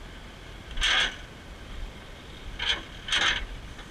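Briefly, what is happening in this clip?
Tow truck wheel-lift gear being handled: about six sharp metal clanks and knocks, each ringing briefly, as the steel wheel-lift pins and arms are set down and worked against the steel deck.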